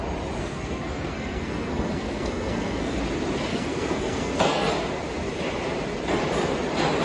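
New York City subway train running along the track through the station, a steady rumble with its wheels clacking over rail joints several times in the second half.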